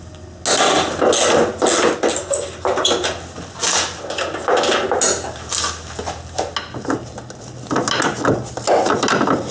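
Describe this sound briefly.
Irregular clicking, knocking and rattling of a hard plastic headlight housing as it is worked loose and lifted out of its mounting in the car's front end.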